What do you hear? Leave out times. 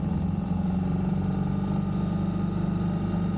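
Motorcycle engine running steadily while riding along a road.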